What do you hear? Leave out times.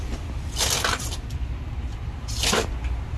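Scattered light metallic clinks and clicks of the 2018 Mac mini's perforated metal bottom plate and small tools being handled during reassembly, a dozen or so separate knocks at irregular intervals.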